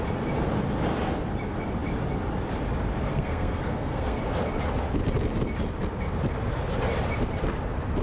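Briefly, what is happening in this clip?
Steady rumble of a bicycle ride through city traffic: tyre, wind and traffic noise, broken by a few sharp knocks and rattles.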